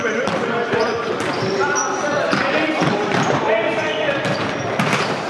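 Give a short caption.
Futsal in a sports hall: the ball being kicked and bouncing on the wooden floor, with players shouting. There are several sharp kicks.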